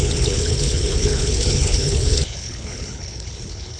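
A low rumble with a steady hum, cut off abruptly about two and a half seconds in. It gives way to quieter outdoor ambience with insects chirping.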